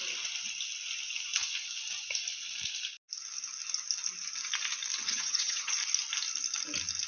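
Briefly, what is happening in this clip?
Chicken tikki kebab patties sizzling as they shallow-fry in hot oil in a nonstick frying pan.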